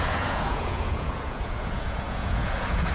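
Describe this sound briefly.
Road traffic passing close by on a wet road.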